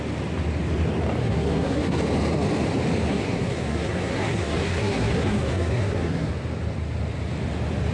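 Sea waves washing onto a rough shore in a steady rush that swells and eases, with wind buffeting the microphone.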